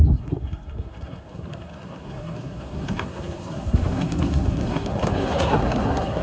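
Club Car golf cart driving by, its motor humming steadily for the first few seconds. A low thump of wind on the microphone comes at the start, and a rising hiss of tyres crunching over gravel follows near the end.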